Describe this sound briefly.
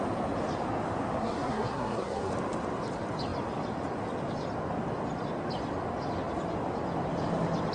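Steady rumble of distant traffic.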